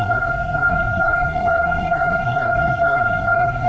Near the railroad tracks, Trains traveling through, Traffic Sound, Railway level crossing
Zoom H6 MS+ Rode NT4
Yilan County, Taiwan, 26 July 2014, 18:54